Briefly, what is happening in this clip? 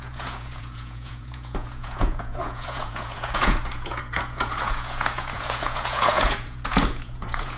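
Trading card pack wrappers crinkling and tearing as Bowman Draft baseball card packs are opened, with irregular clicks and rustles of cards being handled. A steady low hum runs underneath.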